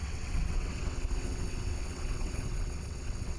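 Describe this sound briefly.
Electric HK-450 RC helicopter (a T-Rex 450 clone) in flight: the main rotor whirring with the electric motor's whine, under heavy wind buffeting on the microphone.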